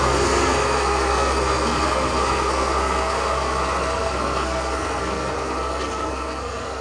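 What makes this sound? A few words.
RC excavator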